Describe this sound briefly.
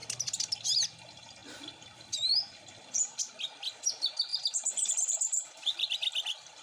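Kolibri ninja (Van Hasselt's sunbirds) chirping and trilling in a busy chorus of rapid, high-pitched notes.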